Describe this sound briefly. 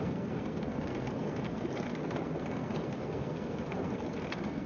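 Steady rumble of a car driving on a dirt road, heard from inside the cabin: engine and tyre noise.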